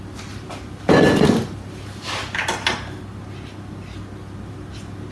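A loud metal clunk about a second in as the stainless steel stand-mixer bowl is handled after the cake batter is scraped out of it. Softer scrapes and light clicks follow as batter is cleaned off a spatula over the baking tin.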